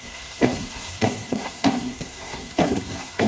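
Chopped onions, green chillies and chilli powder sizzling in a large aluminium pot while a wooden spatula stirs and scrapes the bottom, with short knocks against the pot about twice a second over a steady hiss.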